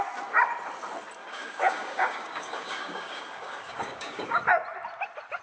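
German shepherd barking at the helper during bite-work training: single barks and quick pairs at irregular intervals, with a closer run of barks near the end.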